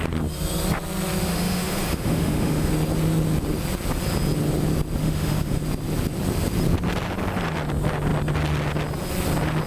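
DJI Phantom quadcopter's motors and propellers humming in flight, heard from the GoPro mounted on it. The pitch shifts up and down as the motors change speed, with wind on the microphone.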